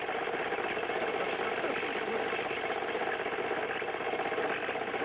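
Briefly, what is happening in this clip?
Small electric air compressor, its cast aluminum head repaired by welding, running with a steady mechanical hum.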